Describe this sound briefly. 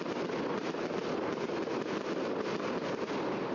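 Aerial fireworks display.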